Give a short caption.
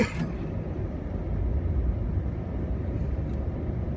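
Truck engine idling, heard from inside the cab.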